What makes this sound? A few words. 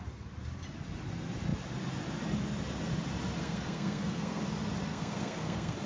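garbage truck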